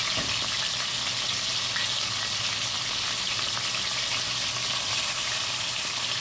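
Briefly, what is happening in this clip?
Seasoned chicken pieces frying in shallow hot oil, a steady sizzle as more pieces are laid in: the browning stage of brown stew chicken.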